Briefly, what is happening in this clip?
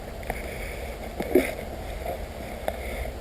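Footsteps pushing through leafy undergrowth and dead wood, with scattered sharp snaps and rustles, over a faint low rumble.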